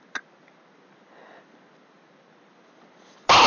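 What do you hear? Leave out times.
A boy coughing hard after eating a foul-tasting Bean Boozled jelly bean.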